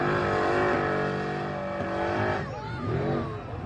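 Hill-climb buggy's engine running at high revs up a steep dirt hill; the engine note holds for about two and a half seconds, then dips and fades.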